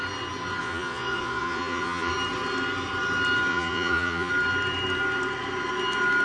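LGB G-scale model train's coaches rolling along the track: a steady rumble of wheels on rails with a steady high whine over it.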